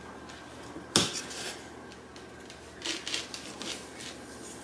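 Kitchen knife cutting through set fudge and knocking on a plastic cutting board: one sharp knock about a second in, then a cluster of lighter clicks and scrapes about three seconds in.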